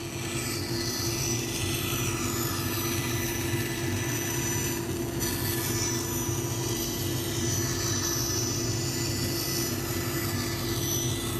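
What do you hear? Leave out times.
Bandsaw running with a steady hum while its blade cuts a circle out of plywood turned on a centre pivot pin.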